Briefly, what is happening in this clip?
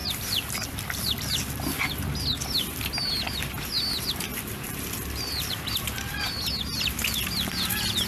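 Small animals peeping continuously.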